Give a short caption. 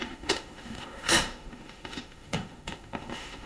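Light clicks and taps of a small spigot being fitted through the slot of an MDF board and screwed into a flange nut.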